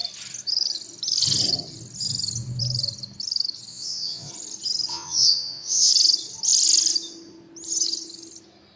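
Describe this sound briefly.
Nestling birds begging for food with rapid, high chirps repeated over and over while being hand-fed.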